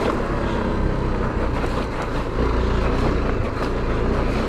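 BMW G310GS single-cylinder engine running steadily while the bike rides a rough, muddy gravel track, under a steady rush of wind and tyre noise, with a few light knocks.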